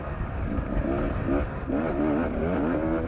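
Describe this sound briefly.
Beta 250RR two-stroke enduro motorcycle engine, ridden hard, its pitch rising and falling over and over as the throttle is opened and closed and the gears change.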